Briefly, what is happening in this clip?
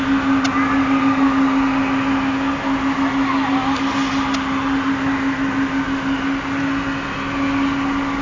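Boeing 777-200 airliner's twin jet engines idling as it taxis slowly, a steady hum with one unbroken low drone under a softer hiss.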